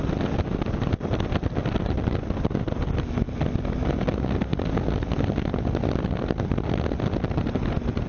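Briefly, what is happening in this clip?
Wind rushing over the microphone with a KTM motorcycle's single-cylinder engine running steadily at road speed underneath, its note wavering slightly.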